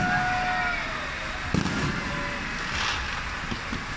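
Fireworks display: aerial shells bursting with sharp bangs, three loudest about two seconds apart, over a continuous hiss and crackle from the ground-fired effects and burning stars.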